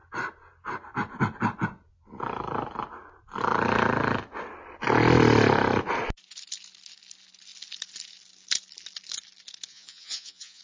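Silverback gorilla vocalizing in a series of grunts and roars, short and quick at first, then longer, cutting off abruptly a little past halfway. Faint wet clicks and squishing follow.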